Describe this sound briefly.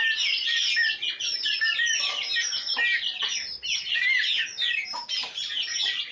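A flock of Aseel chicks peeping continuously, many thin high cheeps overlapping without a break.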